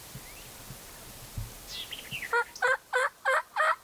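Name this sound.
shotgun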